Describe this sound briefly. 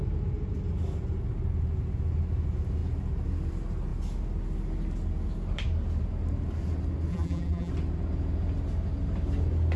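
Diesel engines of an Alstom Coradia LiNT 41 railcar idling at standstill.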